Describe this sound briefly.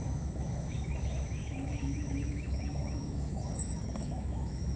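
Outdoor ambience.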